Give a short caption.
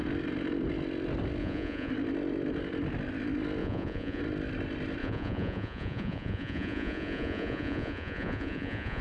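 Vehicle engine pulling steadily at low speed over a rough, rutted track, with irregular knocks and rattles from the bumps.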